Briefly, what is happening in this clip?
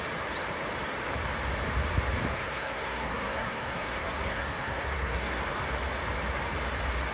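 Courtyard waterfall pouring steadily, an even rushing of falling water, with a low rumble that swells and fades now and then.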